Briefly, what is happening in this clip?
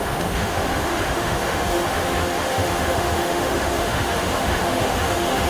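Outboard motor of a fishing boat running steadily under way, a constant engine drone with a steady hum.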